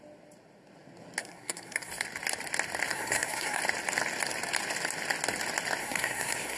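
Audience applauding: scattered claps begin about a second in and build into steady clapping.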